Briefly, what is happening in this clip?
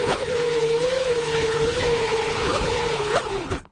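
FPV racing quadcopter's four 2205 2300 kV brushless motors and propellers spinning with a steady whine that wobbles slightly in pitch.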